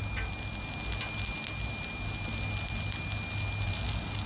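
Onions frying in melted butter on a hot Blackstone flat-top griddle: a steady sizzle with a few sharp pops, over a low steady rumble.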